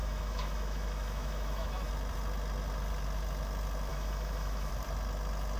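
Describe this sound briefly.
Farm machine's engine idling steadily.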